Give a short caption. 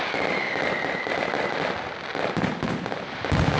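Fireworks display: aerial shells bursting in an irregular, continuous barrage of bangs over a steady hiss of crackle.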